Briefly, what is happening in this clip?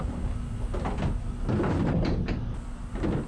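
Plastic front bumper cover of a 2022 Hyundai Palisade knocking and scraping against the car body as it is lifted and pressed into place.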